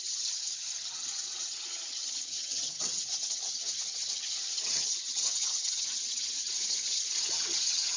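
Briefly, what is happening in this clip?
Water from a garden hose spraying onto a backhoe loader's tyres and bodywork.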